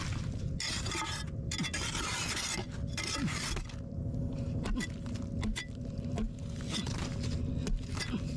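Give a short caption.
Digging into the ground: an irregular run of scraping and chopping strikes, one after another.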